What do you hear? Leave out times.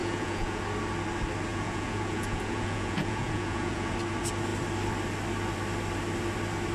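Powder-coating spray booth's extraction fan running steadily, a hum with several steady tones.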